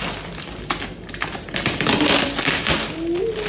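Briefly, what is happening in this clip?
Plastic mailer bag rustling and crinkling as it is handled and cut open with scissors, with several sharp clicks and snips.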